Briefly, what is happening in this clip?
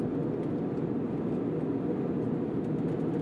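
Steady cabin noise of an Airbus A320 in descent: engine and airflow noise heard inside the cabin.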